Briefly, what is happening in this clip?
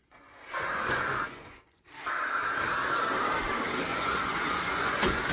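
Sharper Image Burnout Drifter toy RC car's small electric drive motor and gears whirring in bursts as it is driven.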